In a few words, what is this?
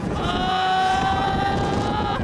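scream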